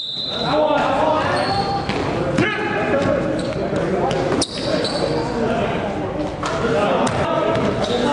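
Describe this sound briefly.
A basketball bouncing on a gym floor during play, with players' voices and shouts, all echoing in a large hall.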